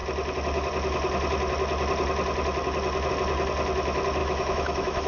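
Rhombic-drive Stirling engine spun by its own generator working as a motor, running steadily with a fast mechanical whirr and clatter of the drive, pulleys and belt. Motored this way, the engine is working as a heat pump, chilling its top heat exchanger to frost.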